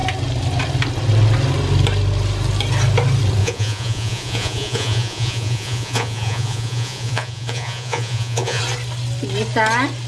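Diced tofu sizzling in hot margarine with sautéed garlic and onion while a spatula stirs it, scraping and tapping against the pot. A steady low hum runs underneath, and there is a short squeak near the end.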